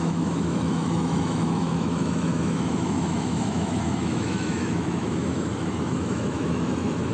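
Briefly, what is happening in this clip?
Yanmar AW70GV combine harvester running steadily under load as it cuts and threshes rice, its diesel engine and machinery giving an even drone.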